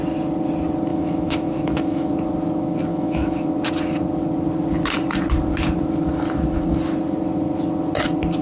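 Handling noise from a plastic air blow gun and brass fitting being moved and set down on a cloth: a few light clicks and taps, bunched about five seconds in and once more near the end, over a steady background hum.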